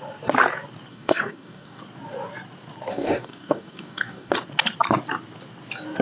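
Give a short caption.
People eating from plastic plates: spoons and forks clicking and scraping against the plates, with chewing, in scattered short sharp clicks.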